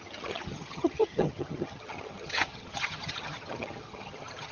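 Shallow lake water lapping at a sandy shore, with a quick run of short high-pitched vocal sounds a little over a second in.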